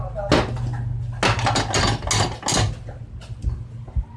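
Hammer blows on the steel of a Jeep brake shoe held in a vise, riveting new lining onto the shoe: sharp metallic clanks, one early, then a quick run of about seven strikes, then a few lighter taps near the end.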